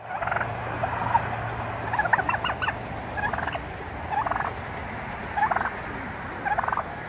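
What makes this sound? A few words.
turkey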